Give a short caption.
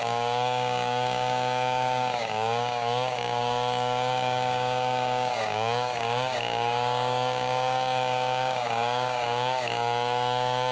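Stihl MS 070 two-stroke chainsaw running at high revs, ripping lengthwise along a mahogany log.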